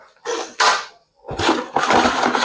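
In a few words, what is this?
plastic packaging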